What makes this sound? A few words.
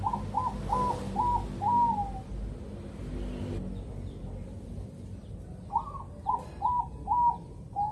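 zebra dove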